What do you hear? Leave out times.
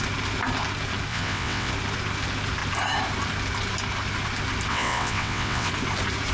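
Steady rain hiss with a constant low hum underneath, broken by three brief knocks or clinks.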